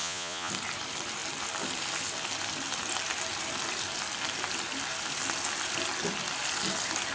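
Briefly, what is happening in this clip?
Shrimp, garlic, shallots and chilli sizzling in oil with a little added water in a nonstick wok: a steady hiss.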